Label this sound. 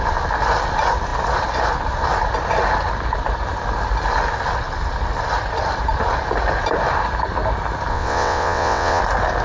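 frying food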